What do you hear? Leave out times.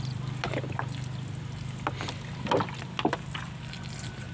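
Milky liquid poured from a plastic bottle onto potted caladium plants, falling in drips and small splashes on the leaves and potting soil. The splashes come irregularly.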